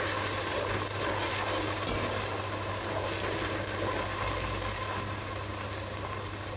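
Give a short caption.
Chopped sweet green peppers sizzling in olive oil in a stainless steel pot while a silicone spatula stirs them.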